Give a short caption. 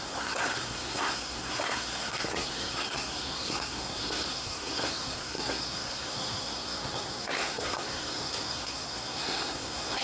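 Footsteps walking on a path, a series of irregular steps, over a steady high-pitched drone of insects.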